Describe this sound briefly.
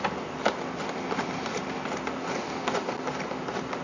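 Hand screwdriver driving screws into a Ryobi leaf blower's plastic housing, with the plastic parts being handled.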